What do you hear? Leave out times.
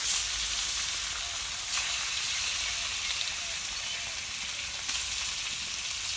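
Spiced tilapia pieces frying in hot oil in a karai. The sizzle starts suddenly as the first piece goes in.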